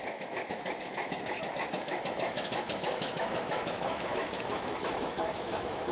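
Steam-hauled passenger train behind an LMS 8F 2-8-0 locomotive running into the platform: a dense clatter of wheels over the rail joints, growing louder as the engine and coaches draw alongside.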